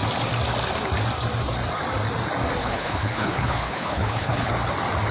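Small waves lapping and trickling against shoreline rocks, faint and steady, over an uneven low rumble.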